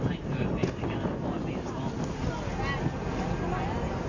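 Wind buffeting the microphone over the steady running noise of a boat, with faint voices in the background.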